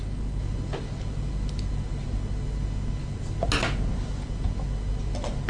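Scattered clicks of a computer mouse and keyboard, about six in all, the loudest about three and a half seconds in, over a steady low hum.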